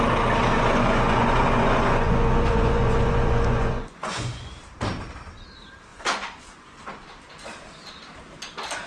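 Diesel fuel tanker truck's engine running steadily, which cuts off abruptly about four seconds in. After that, a few short knocks and clatters of a wooden ladder being handled in a barn.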